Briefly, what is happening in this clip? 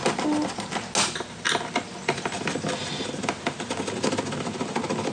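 Phillips screwdriver turned by hand backing screws out of plastic dashboard trim: a run of small irregular clicks and ticks.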